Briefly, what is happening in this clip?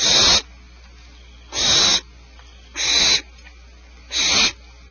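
Barn owl nestlings' rasping begging hiss.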